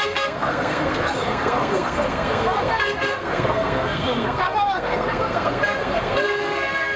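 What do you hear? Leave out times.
Several people talking loudly at once on a busy street.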